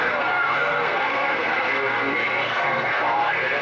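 Incoming transmission heard through a Galaxy radio's speaker: a distorted, hard-to-make-out voice over steady static hiss.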